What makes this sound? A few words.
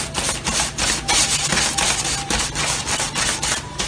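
paintbrush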